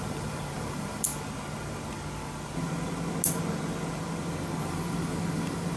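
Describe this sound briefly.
Small silver magnet balls snapping together as clusters are joined by hand.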